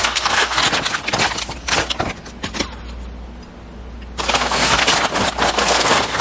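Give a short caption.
Tissue paper and bubble wrap crinkling and rustling as packing is handled inside a cardboard box.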